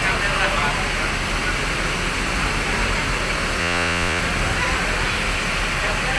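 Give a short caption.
Steady background ambience of people talking and vehicle traffic.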